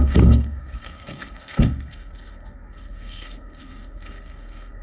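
A short rowan log knocked down twice on a rubber workbench mat, the first and louder thud about half a second in and the second just before two seconds, followed by fainter scraping and rubbing as hands turn it over.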